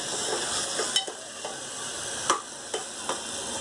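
Chopped onion and tomato sizzling in hot oil in a pot while a steel ladle stirs them, with a few sharp clicks of the ladle against the pot.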